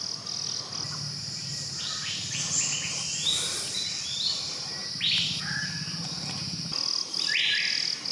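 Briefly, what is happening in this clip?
Forest ambience: an insect's high buzz in a fast, even pulse.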